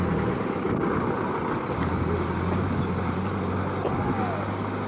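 Steady low hum of a vehicle engine running, with a few faint clicks.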